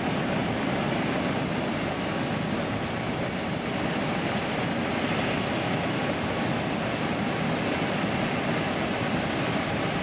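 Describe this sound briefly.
Steady jet whine and rumble from an Airbus A380 on the apron as it is towed.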